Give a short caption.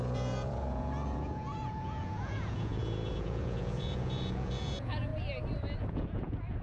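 Cars and trucks passing close by on a busy road, a steady low rumble of engines and tyres.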